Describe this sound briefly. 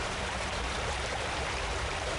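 Steady rushing-water ambience, like a flowing stream, with a deep low rumble underneath.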